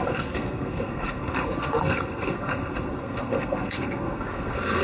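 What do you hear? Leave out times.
A person eating close to the microphone: soft chewing and mouth clicks.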